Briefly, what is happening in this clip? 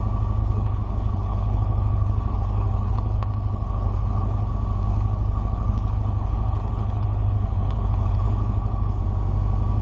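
Motorcycle engines idling steadily: a low rumble with a constant high whine over it that does not change.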